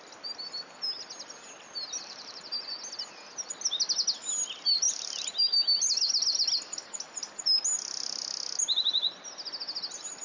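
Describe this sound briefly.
Many songbirds singing together: overlapping chirps and rapid trills, louder in some stretches and thinner in others, over a faint steady hiss.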